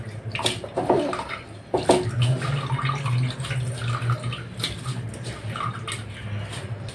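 Handfuls of washed, wet rice dropped and pressed into a pot of watery prawn masala, with irregular splashing and sloshing, over a low steady hum.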